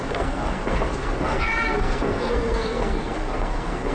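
Footsteps on a paved pedestrian street, with a short high-pitched call about one and a half seconds in.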